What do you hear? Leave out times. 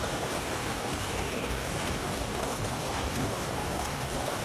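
Steady rush of flowing water, even and unbroken.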